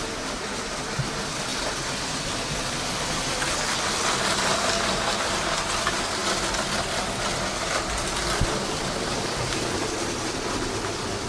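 Motorised Lego City passenger train with two linked powered cars running on plastic track: a steady whirring rattle of motors and wheels that grows louder through the middle as it passes close, with a few small clicks.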